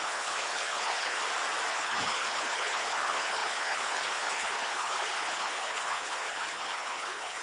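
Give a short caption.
Large audience applauding.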